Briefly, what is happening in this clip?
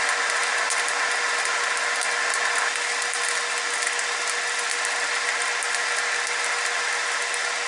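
Steady whir of a coal forge's air blower with a constant hum, easing off slowly, feeding a freshly lit, heavily smoking fire.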